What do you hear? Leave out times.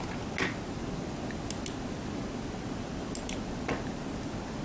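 Computer mouse clicking.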